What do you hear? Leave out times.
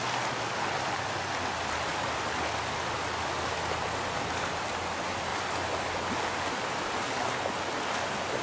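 Floodwater rushing across a dirt road and spilling over its edge in white-water rapids: a steady, even rush of water. A faint low steady hum runs underneath.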